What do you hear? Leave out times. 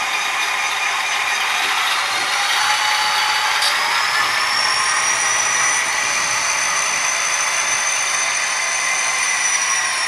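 Sound decoders in HO-scale model diesel locomotives playing diesel engine sound.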